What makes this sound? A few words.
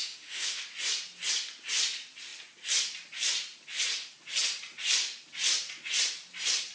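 animal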